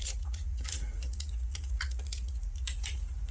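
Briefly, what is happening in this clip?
Irregular light plastic clicks and taps from a snap-together plastic model kit figure being handled, as its limbs and joints are bent and posed.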